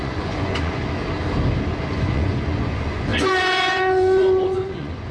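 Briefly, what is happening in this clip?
TEMU2000 Puyuma tilting train's horn giving warning blasts at a monkey crossing the track.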